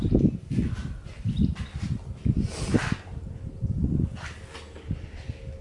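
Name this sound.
dog chewing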